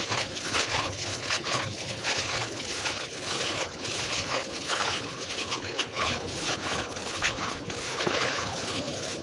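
Hands crumbling moulded lumps of dry crushed-stone grit, the granules crunching and pouring down in a steady run of rough, gritty strokes, several a second.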